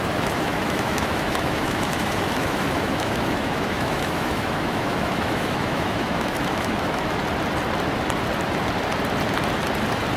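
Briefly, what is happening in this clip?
A waterfall's steady, even rush of falling water, unbroken throughout.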